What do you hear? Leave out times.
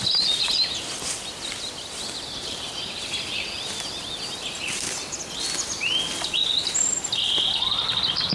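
Songbirds singing in woodland, many short chirps and trills.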